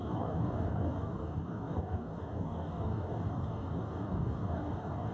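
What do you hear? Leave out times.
Steady road and engine noise inside a moving car's cabin in a road tunnel.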